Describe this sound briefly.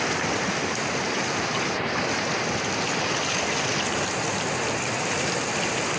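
Shallow, stony river flowing over rocks: a steady, even rush of water.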